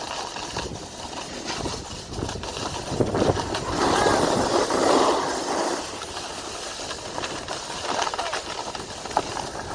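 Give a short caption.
Snowboards sliding and carving over hard, icy snow: a steady scraping hiss that swells louder several times as the edges dig in on turns.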